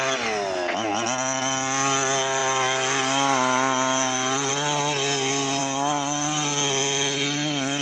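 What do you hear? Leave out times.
Two-stroke gas engine of a 1/5-scale RC monster truck running hard, its pitch swinging up and down again and again as the throttle is opened and closed, with stretches held at steady high revs in between.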